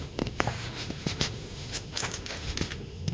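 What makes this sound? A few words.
metal parts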